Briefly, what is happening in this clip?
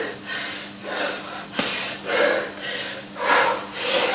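A boxer's heavy breathing while working a heavy punching bag.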